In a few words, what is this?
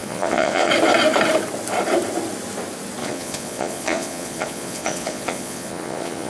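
stirring pan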